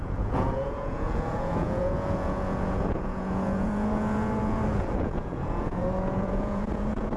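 QJ Motor SRK 600's 600 cc inline four-cylinder engine running under way, its pitch climbing slowly, dropping off briefly about five seconds in and then climbing again, under wind noise.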